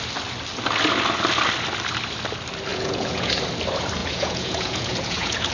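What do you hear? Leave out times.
Water splashing and pouring off a dip net as shiners are scooped out of a holding tank, coming in several bursts. A steady low hum runs underneath.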